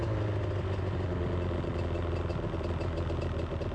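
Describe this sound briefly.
Sport quad (ATV) engines revving hard in repeated surges on a steep sand dune climb, the pitch swinging up and down with the throttle.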